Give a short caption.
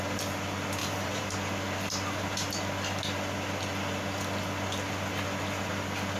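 Chewing and mouth sounds of someone eating grilled pork belly, with a few short sharp clicks, over a steady low hum.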